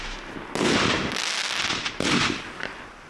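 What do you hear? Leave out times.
Panda Fireworks PS-23120 26-shot fireworks cake firing its shots one after another.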